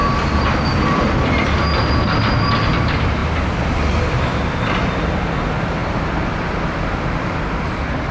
another area of Poznan that is heavily under construction. here a viaduct being rebuilt. an excavator rumbling across the construction area, whizzing and squeaking along.